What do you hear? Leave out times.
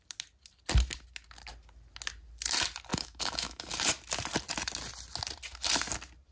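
A Pokémon booster pack's foil wrapper being torn open by hand.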